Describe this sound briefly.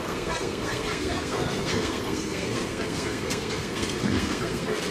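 Bowling alley din: the steady low rumble of bowling balls rolling down the wooden lanes.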